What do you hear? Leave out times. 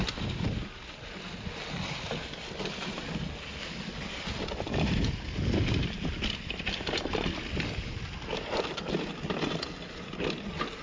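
2021 Gravity FSX Comp mountain bike rolling along a trail covered in dry fallen leaves: tyres rustling through the leaves, with frequent clicks and knocks from the bike over bumps and roots. Gusty wind rumble on the microphone.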